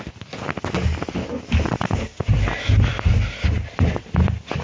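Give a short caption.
Footsteps going down a carpeted staircase: a run of irregular heavy thuds, with small knocks and rustles between them.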